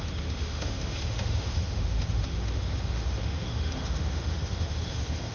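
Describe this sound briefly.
A steady low engine-like rumble runs throughout, with faint scrapes and clicks of a steel ladle spreading egg across a hot iron griddle.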